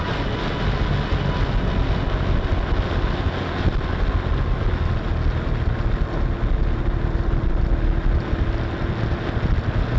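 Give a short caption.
Motorcycle riding at road speed: a steady, heavy rush of wind on the microphone over the engine.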